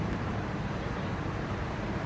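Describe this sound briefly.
Steady low rumble of distant city traffic heard from high above the city, an even hum with no single vehicle standing out.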